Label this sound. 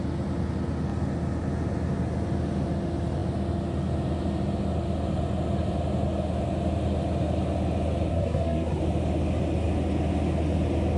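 turboprop aircraft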